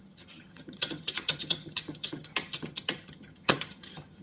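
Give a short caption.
Irregular metallic clicks, taps and rattles of small screws, lock washers and nuts being handled and fitted by hand into a steel typewriter-table frame.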